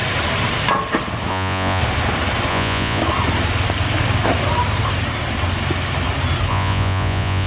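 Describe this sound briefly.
Whole quails deep-frying in hot oil in a large wok, a steady sizzling hiss.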